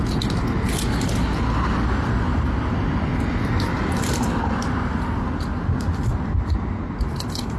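Nylon cast net rustling and crackling as it is shaken out by hand, with irregular soft slaps and thumps of tilapia dropping and flopping on concrete pavement.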